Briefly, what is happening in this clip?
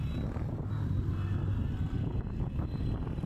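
Motorcycle engines running steadily at road speed with rushing wind noise, as heard from a moving motorbike in a pack of motorcycles.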